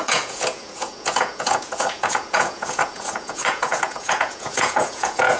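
Whipped cream dispenser's head being fitted and screwed onto the canister's threaded neck: a rapid, irregular run of small clicks, knocks and scrapes of hard parts being handled.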